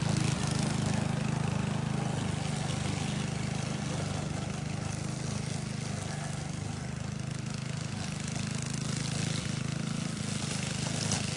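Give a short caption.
Cub Cadet WST wheeled string trimmer's engine running steadily under load while its spinning line cuts through tall grass, with a steady hum and a hiss on top.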